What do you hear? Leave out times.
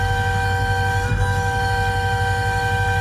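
HGMU-30 diesel locomotive's multi-tone air horn sounding in long sustained blasts over the steady rumble of the engine and wheels.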